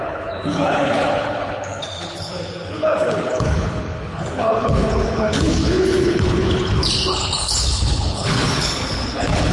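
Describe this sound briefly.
A basketball bouncing repeatedly on a hardwood gym floor during a game, with players' voices calling out, all echoing in a large sports hall.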